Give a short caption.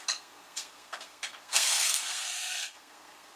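Hand-tool work on a bare engine: scattered metallic clicks and knocks.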